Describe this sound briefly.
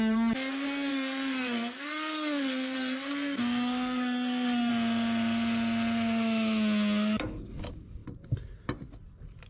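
A Ryobi ONE+ cordless power tool buzzing as it cuts into the boat's old wooden trim, its pitch dipping and wobbling as it bogs under load.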